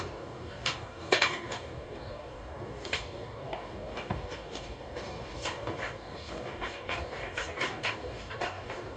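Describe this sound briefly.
Clicks and light knocks of a three-axis camera gimbal stabilizer being lifted out of its hard foam-lined case and handled, its hard parts tapping against each other and the case.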